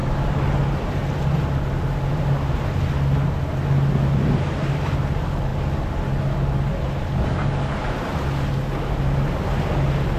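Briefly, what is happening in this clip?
A sailboat's engine running steadily under way, a constant low hum, with water rushing along the hull and wind on the microphone.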